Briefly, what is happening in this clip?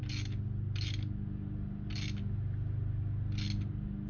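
Socket ratchet clicking in separate strokes while a new NGK spark plug is tightened into the 125cc motorcycle engine.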